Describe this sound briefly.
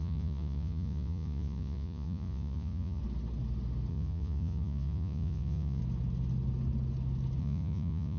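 BMW M550i's twin-turbo V8 running as the car is driven in traffic.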